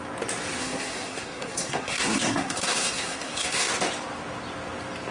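Rustling and light clicks of hands handling a piston and wiping it with a cloth shop rag at a workbench, busiest in the middle, over a steady faint hum.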